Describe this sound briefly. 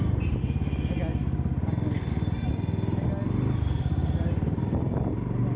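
Bajaj Pulsar NS200's single-cylinder engine running as the motorcycle is ridden slowly through traffic, the revs rising and easing a few times.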